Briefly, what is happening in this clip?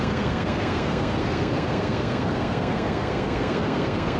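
Ocean surf breaking and washing up the sand, rising and falling in slow swells as each wave comes in. Wind buffets the microphone.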